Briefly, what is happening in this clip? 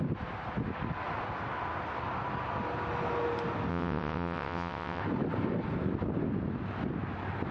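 Outdoor ambience: a steady rushing noise with a faint distant engine drone whose pitch drifts slowly, and faint voices.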